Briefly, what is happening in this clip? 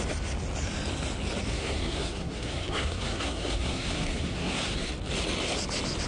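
Rustling and crinkling of a bag being handled while a cat noses into it.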